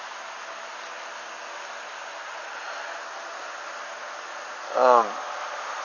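Insects trilling steadily and high in the background. About four and a half seconds in, a person makes one short, loud vocal sound that falls in pitch.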